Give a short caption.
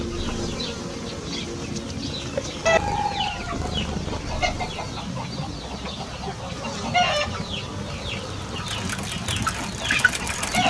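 Roosters crowing at intervals, several times.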